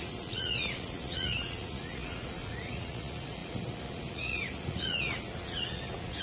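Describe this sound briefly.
Steady high-pitched drone of insects in the garden.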